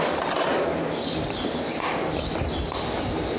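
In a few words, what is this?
hoof rasp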